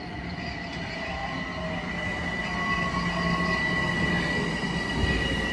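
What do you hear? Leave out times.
Metro-North commuter train rolling past the platform.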